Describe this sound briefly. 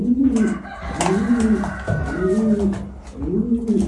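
Domestic pigeons cooing in a loft.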